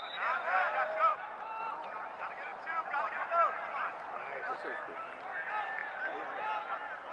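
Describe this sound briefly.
Outdoor youth lacrosse game: voices of players, coaches and spectators calling out across the field during play, with a few short sharp knocks.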